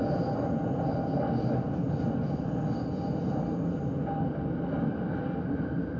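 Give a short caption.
Utsunomiya Line electric commuter train running along the rails, heard from inside the car: a steady, loud rumble of wheels and running gear.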